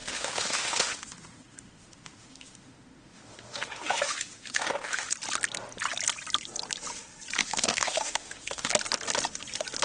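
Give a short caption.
Lumps of dry, reused cement crumbled by hand into a bucket of water: gritty crumbling and crackling, with crumbs and powder splashing and pattering into the water. It comes in uneven bursts.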